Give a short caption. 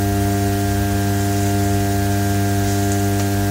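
Electric pottery wheel turning slowly, its motor giving a low, steady hum with several higher tones stacked above it.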